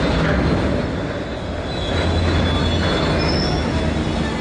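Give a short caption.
A goods train of tank wagons rolling past, its wheels rumbling over the rails with a steady high-pitched wheel squeal.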